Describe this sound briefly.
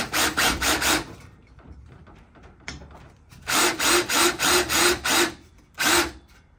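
Schwartmanns Beady cordless beading machine, driven by a Makita drill motor, rolling a swage into 0.8 mm galvanized sheet-steel band in short trigger pulses. The motor spins up and stops again and again.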